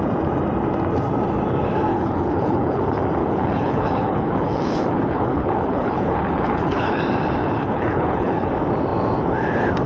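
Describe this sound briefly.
Steady rush of wind on the handlebar-mounted camera microphone, together with tyre noise, as an Eahora Juliet electric bike rides on throttle along a paved road.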